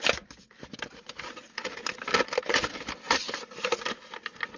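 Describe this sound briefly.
Stiff clear plastic toy-car packaging being handled and pried open, with irregular crinkles, clicks and crackles throughout.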